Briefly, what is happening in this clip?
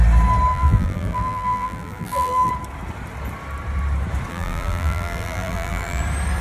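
Automated side-loader garbage truck engines running with a low, steady sound.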